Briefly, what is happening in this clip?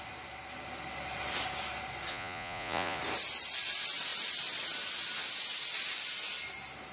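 Rotary pipe-bending machine running while a steel tube is bent: a steady machine hum with repeated metal knocks and rattles.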